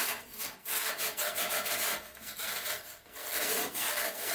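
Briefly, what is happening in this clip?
Scotch-Brite scouring pad scrubbed back and forth over the rusty steel bed frame of a 1966 VW double cab, stroke after stroke with a few brief pauses, scouring off dirt and grime.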